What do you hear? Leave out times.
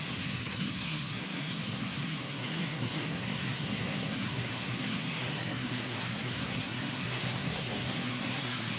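The Avro Lancaster's four Rolls-Royce Merlin V12 engines running at taxi power, with the propellers giving a steady, even drone.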